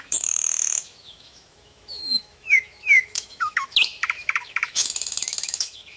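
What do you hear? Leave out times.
Songbirds chirping in short curved calls.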